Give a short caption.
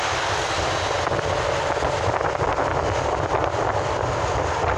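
Steady drone of road, wind and engine noise from a vehicle driving at speed on a highway, swelling in places as other traffic passes close by.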